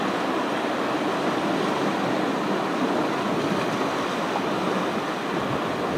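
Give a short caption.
Ocean surf washing onto a beach: a steady rush of waves.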